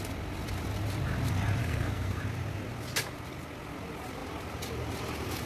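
A steady low mechanical rumble, slightly louder about one and a half seconds in, with a single sharp click about halfway through.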